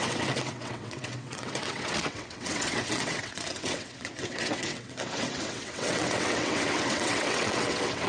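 Plastic bag of potting mix crinkling and rustling as it is handled, with irregular crackles that grow denser and louder over the last few seconds.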